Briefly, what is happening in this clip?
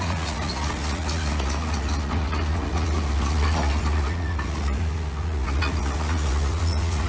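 Mini bulldozer's diesel engine running steadily, with scattered short clanks and knocks over it.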